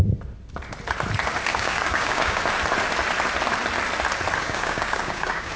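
Audience applauding, starting about half a second in and fading near the end, after one brief thump.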